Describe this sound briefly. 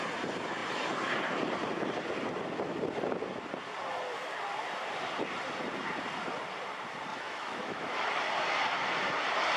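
Kawasaki T-4 jet trainers' twin turbofan engines at takeoff power.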